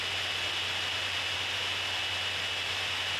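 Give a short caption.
Gigabyte P34G laptop's cooling fan running at high speed under a full video-rendering load. It makes a loud, steady rush of air with a thin high whine running through it.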